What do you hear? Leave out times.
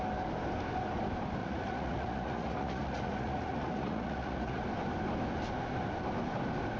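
Yokohama Municipal Subway Blue Line train running between stations, heard from inside the car: a steady rumble with a constant high whine held through the whole stretch.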